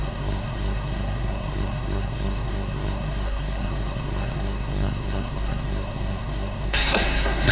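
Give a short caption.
Steady electrical mains hum in the sound-system audio feed.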